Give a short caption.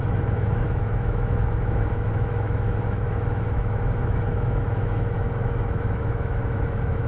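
Moto Guzzi V7's air-cooled transverse V-twin running steadily at an even road speed on a downhill ride, heard from the rider's seat.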